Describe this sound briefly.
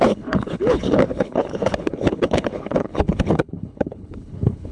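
Water sloshing and splashing right against the microphone, with knocks and scrapes of wet hands and the camera, as a caught fish is let go in shallow water.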